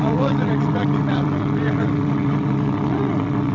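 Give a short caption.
Audi R8's V10 engine with a new aftermarket exhaust starting up.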